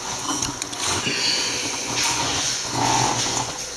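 Handling noise from a hand-held camera being moved: faint rustles and small clicks and knocks, with a couple of short low murmurs.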